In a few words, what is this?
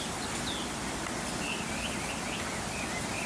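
bird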